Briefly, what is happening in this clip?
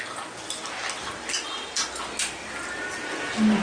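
Close-up eating of pickled chicken feet: chewing and crunching of skin and cartilage, heard as a string of sharp, irregular clicks.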